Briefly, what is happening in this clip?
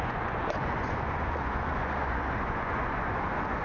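Steady road-traffic noise: a continuous wash of tyre and engine sound with a low rumble, and a few faint clicks.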